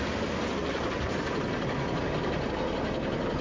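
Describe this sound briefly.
Diesel engine of a MAN 10t gl eight-wheel military truck running under load as the truck crawls over a wave track.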